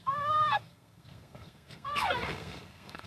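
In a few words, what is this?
monkey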